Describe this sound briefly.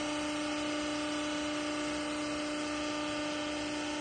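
Vertical hydraulic textile baler's hydraulic pump motor running with a steady electric hum.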